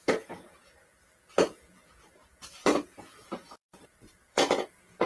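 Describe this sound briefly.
Hockey stick blade clacking against a small stickhandling ball during one-footed stickhandling.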